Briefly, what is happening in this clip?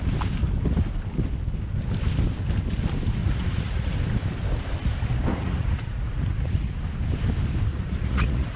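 Wind buffeting an action camera's microphone, with the rush of water off a windsurf board as it accelerates from a standstill to speedsailing pace.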